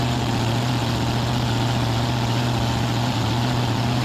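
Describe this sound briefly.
Supercharged nitro V8 of a front-engine dragster idling steadily through open zoomie headers.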